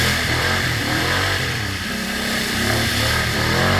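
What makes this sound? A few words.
ATV engine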